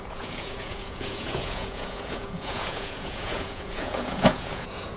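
Thin plastic bag crinkling and rustling as it is peeled off a lump of soft bread dough, with one sharp click near the end.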